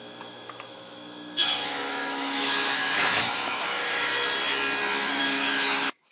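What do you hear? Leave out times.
Table saw ripping two thin oak strips.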